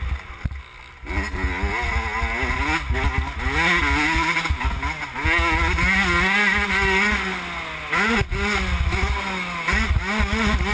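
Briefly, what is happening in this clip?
2011 Yamaha YZ125's 125 cc single-cylinder two-stroke engine being ridden hard, revving up and down with each throttle and gear change.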